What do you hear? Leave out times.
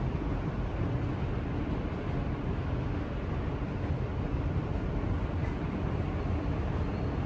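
Interior running noise of an R160 subway car in motion, a steady rumble with a faint steady hum.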